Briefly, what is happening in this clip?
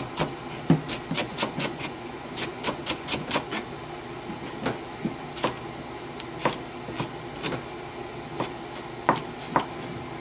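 Kitchen knife mincing a green-onion stalk on a plastic cutting board.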